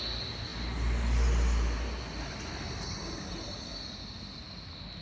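A large vehicle passes close by in street traffic, its rumble loudest about a second in, over a steady high whine.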